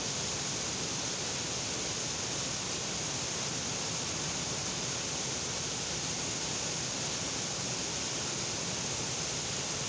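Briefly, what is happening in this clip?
Mountain torrent of silty water cascading over boulders, a loud steady rushing of white water.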